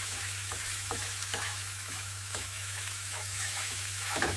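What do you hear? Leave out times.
Egg and chopped vegetables sizzling in a nonstick frying pan while a wooden spatula stirs them, with a steady hiss broken by irregular light scrapes and taps of the spatula against the pan.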